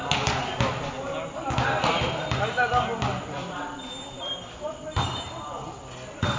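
Players' voices talking and calling out across a volleyball court, with several sharp thuds of the volleyball being struck or bounced.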